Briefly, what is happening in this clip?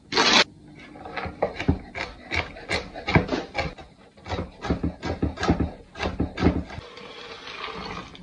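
Kitchen work on a wooden cutting board.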